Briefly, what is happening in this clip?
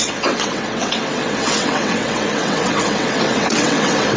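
A metal fork clinking against a plate of buckwheat a few times while a person eats.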